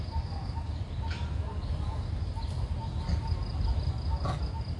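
Outdoor ambience: a steady high insect trill and a short chirp repeating about three or four times a second, over a low rumble, with a couple of faint clicks.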